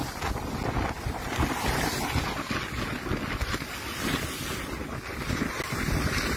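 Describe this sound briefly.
Strong wind buffeting the microphone over the wash of open sea around a boat, a dense, gusting rush.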